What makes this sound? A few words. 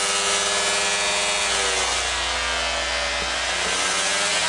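string trimmer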